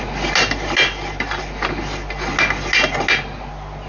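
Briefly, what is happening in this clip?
Metal clicking and rubbing as a hand works the fittings of a brass primus stove while it is being brought up to pressure for lighting.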